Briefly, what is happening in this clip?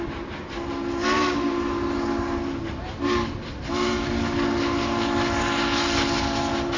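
Southern Pacific 4449's steam whistle blowing a chord of several tones in four blasts, long, long, short, long: the grade-crossing signal. After it comes the fast, even rhythmic beat of the moving train, with wind noise.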